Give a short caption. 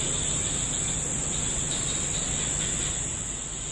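Steady, high-pitched insect chorus, an unbroken shrill drone that holds through the whole stretch, over a faint even background hiss.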